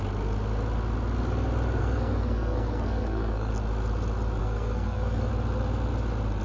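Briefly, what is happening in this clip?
Heavy diesel engine of earthmoving machinery running steadily under load.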